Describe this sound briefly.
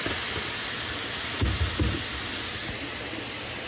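Corn kernels sizzling in a hot frying pan as they are stirred with a plastic spoon: a steady hiss.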